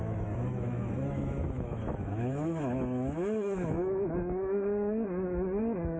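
2023 Husqvarna TC 125's two-stroke single-cylinder engine running under load on a dirt bike; its pitch dips and climbs back about two and a half seconds in as the throttle is rolled off and back on, then holds steady with a couple of brief small drops.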